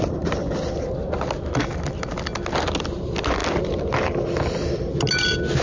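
Scattered clicks, knocks and light crinkling of food packaging and containers being handled, with a brief squeak near the end.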